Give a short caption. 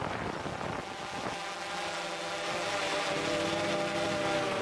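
DJI Phantom 4 quadcopter in flight.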